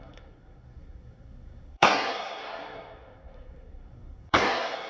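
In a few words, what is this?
handgun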